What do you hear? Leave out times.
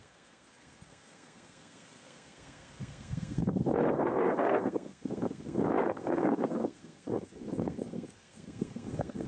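Wind buffeting the microphone in irregular gusts: a few short bursts.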